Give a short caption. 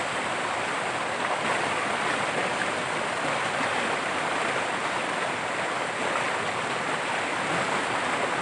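A swollen, muddy river in flood rushing over rocks: a steady, loud rush of water.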